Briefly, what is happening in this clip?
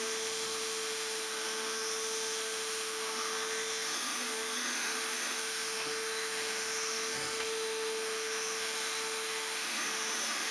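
ProTeam commercial backpack vacuum running steadily as its floor tool is pushed over carpet, with a constant motor tone over a rushing hiss of suction. A few dull knocks along the way.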